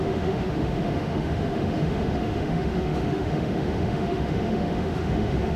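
Steady low rumbling noise with a faint constant hum, unchanging and without distinct events.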